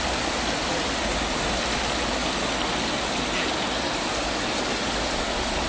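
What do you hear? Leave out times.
Floodwater rushing past a mill, a steady, unbroken noise of fast-flowing river water in spate.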